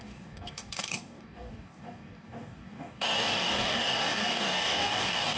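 Handheld Blue-Point electric heat gun switched on about two and a half seconds in, its fan running with a steady loud hiss and a whine in it. Before that, a brief clatter of handling tools and wire about half a second in.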